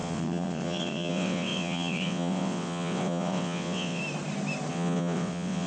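A steady engine drone that swells about half a second in and again near the end, with a small bird chirping a short warbling phrase twice.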